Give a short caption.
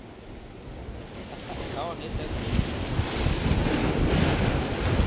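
Ocean waves breaking and washing over jetty rocks.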